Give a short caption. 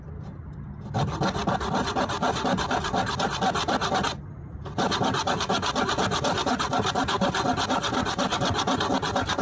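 Handsaw cutting a wooden board with quick, steady back-and-forth strokes.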